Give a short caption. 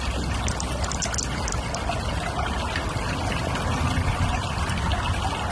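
Steady trickle of flowing water, with three short clusters of high thin ticks spread through it.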